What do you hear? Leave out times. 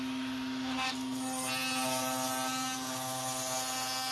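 Table-mounted router with a 3/8-inch flush-trim bit running at full speed, a steady high whine, while its bearing-guided bit trims a wood sheet along a hardwood template. The rough cutting noise swells and eases as the piece is fed around the bit.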